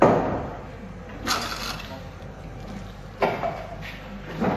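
Four sharp metal clanks and knocks from car body parts being handled during bodywork. The loudest comes right at the start, and one about one and a half seconds in carries a short scrape.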